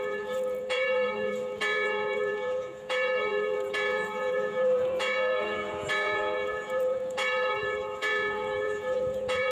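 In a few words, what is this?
church bell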